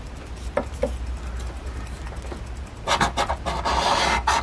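Scratch-off lottery ticket being scraped with a small round scraper: a couple of light taps at first, then quick rubbing strokes from about three seconds in.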